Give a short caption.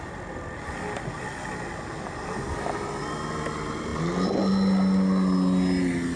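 Electric motor and propeller of a radio-controlled STModel Beaver floatplane at full throttle on its take-off run from water.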